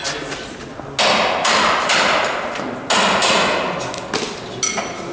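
Hammer blows on metal, about eight heavy strikes at uneven intervals starting about a second in, each echoing in a large workshop.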